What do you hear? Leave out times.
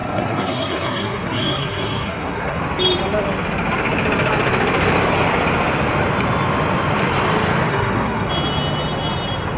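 Busy city street traffic: a steady wash of car, scooter and bus engines and tyres, with several short horn beeps scattered through and people talking around.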